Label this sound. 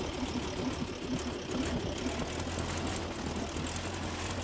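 tractor engine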